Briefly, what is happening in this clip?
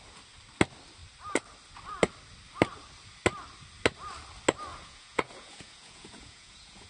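Wood being chopped.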